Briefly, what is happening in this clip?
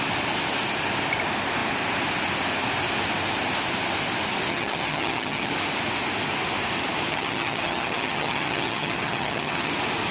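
Steady rush of water spilling over a dam's curved spillway gates and splashing into the pool below.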